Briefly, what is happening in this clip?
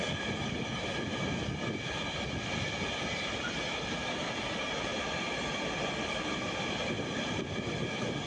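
Freight train of Innofreight RockTainer ORE container wagons rolling past, a steady rumble of steel wheels on rail.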